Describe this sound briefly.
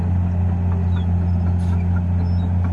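Crawler bulldozer's diesel engine running with a steady low drone as it works the dirt.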